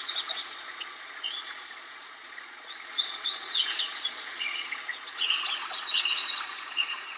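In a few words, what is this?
songbird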